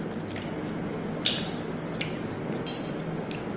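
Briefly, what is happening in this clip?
A person eating with their hands: soft chewing with a dozen or so short sharp mouth clicks and smacks, over a steady low hum.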